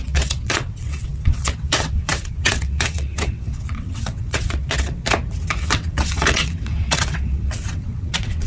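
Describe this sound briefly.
A deck of tarot/oracle cards being handled and shuffled by hand.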